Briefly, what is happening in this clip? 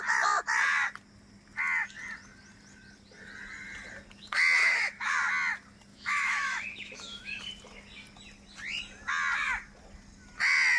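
A flock of house crows cawing while squabbling over food, many harsh caws overlapping.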